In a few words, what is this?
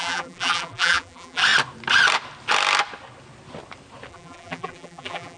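cordless drill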